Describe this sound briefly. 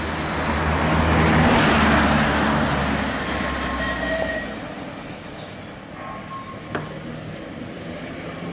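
Manx Electric Railway electric tramcars and trailers running past, their wheels rumbling and clattering on the rails.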